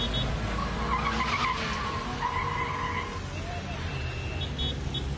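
Cars going by on a busy street at night, engines running steadily. A wavering high squeal runs from about a half to three and a half seconds in, and short rapid beeps sound near the end.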